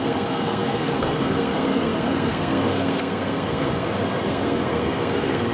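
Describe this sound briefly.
Diesel engines of heavy trucks pulling up a steep climb in low gear: a steady, loud engine drone.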